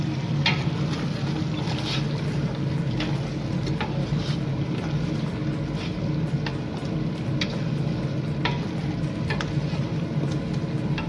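Chicken and potato pieces frying in a stainless steel pot: light sizzling with scattered sharp pops and clicks, about one a second, over a steady low hum.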